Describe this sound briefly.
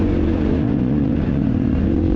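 Motocross bike engine running hard, its pitch rising and falling over and over as the throttle is opened and closed and the rider shifts gears, with a few louder hissy surges along the way.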